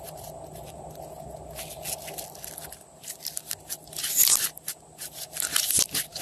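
Glossy yellow slime being stretched and squeezed by hand, giving sticky crackling clicks and sharp pops. After a quiet start the crackling builds from about one and a half seconds in, with the loudest pops about four and a half seconds in and near the end.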